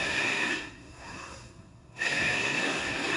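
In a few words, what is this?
breathing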